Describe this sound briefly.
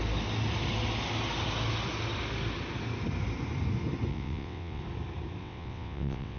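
Diesel passenger trains at a station platform: a Class 195 diesel multiple unit comes in with its engine running while another train passes very close on the adjacent track.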